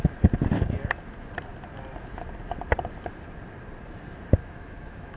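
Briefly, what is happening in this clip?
Canoe paddling.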